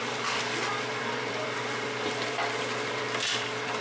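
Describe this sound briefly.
Twisted doughnuts sizzling as they deep-fry in a wide pan of oil. Wire-mesh skimmers stir them, with a few sharp clicks as metal knocks against the pan.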